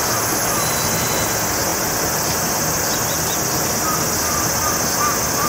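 Low steady rumble of stationary JR KiHa 110-series diesel railcars idling at a station, under a steady high hiss, with a few faint short chirps in the second half.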